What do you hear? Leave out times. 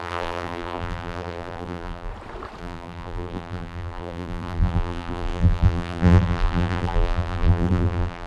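Wind buffeting the microphone in strong gusts over choppy lake water.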